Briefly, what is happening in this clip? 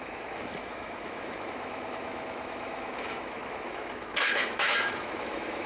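John Deere 4020 tractor engine running steadily while its hay spear is driven into a pumpkin.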